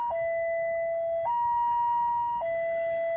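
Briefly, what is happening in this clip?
Railway level-crossing warning siren sounding its two-tone alarm.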